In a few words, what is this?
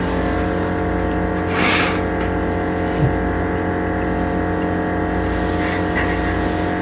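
hum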